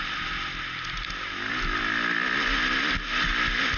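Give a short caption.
Motocross bike engine at race speed, revving up and dropping back again and again as the rider opens and closes the throttle, heard close up from the rider's onboard camera.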